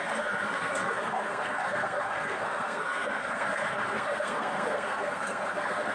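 Plastic lottery balls clattering continuously as they tumble inside a clear draw machine's drum, mixing before the next ball is drawn.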